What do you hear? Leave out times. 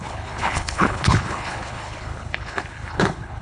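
Rifle shots fired in a long, uneven string, often in quick pairs, each with a short echo.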